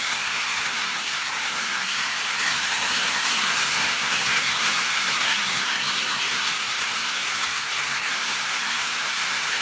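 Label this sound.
model train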